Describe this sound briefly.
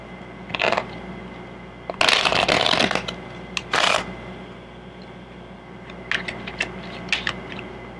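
A deck of playing cards being shuffled by hand in separate bursts.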